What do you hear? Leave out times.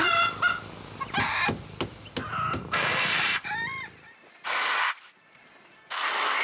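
A cat meowing several times, short curving calls over a low steady purr.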